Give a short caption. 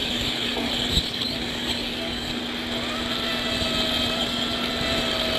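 High-speed otologic surgical drill running steadily, its burr grinding down temporal bone around the labyrinth, over a constant hiss.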